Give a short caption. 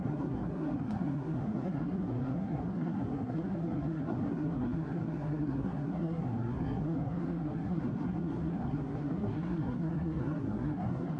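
Steady cabin noise inside a Boeing 767-300 jet airliner in flight: the low drone of its twin jet engines blended with the rush of air past the fuselage, even and unchanging.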